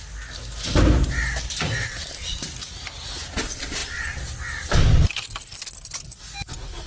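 Car door opened and the car boarded, with a run of clicks, knocks and rattles, along with short harsh calls repeated several times.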